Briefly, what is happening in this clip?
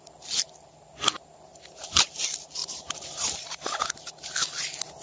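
Glossy slime being stretched, squeezed and pressed by hand, making irregular sticky clicks and pops as it is worked and pushed into a plastic cup.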